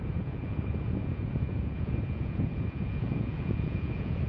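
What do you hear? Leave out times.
Lockheed C-5 Galaxy's four turbofan engines on the takeoff roll.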